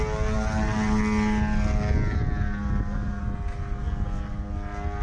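Radio-controlled aerobatic model airplane's engine and propeller flying overhead at power: a steady drone whose pitch glides down a little partway through.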